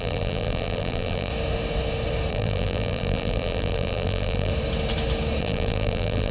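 Steady workshop hum with a constant mid-pitched tone running under it. A few light clicks and rustles of a wire being handled come about four to six seconds in.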